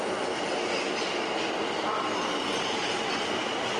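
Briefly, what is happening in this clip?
Steady rumble of subway trains in an underground station.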